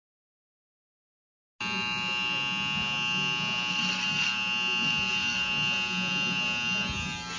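Silence for about two seconds, then electric hair clippers buzzing steadily at a constant pitch.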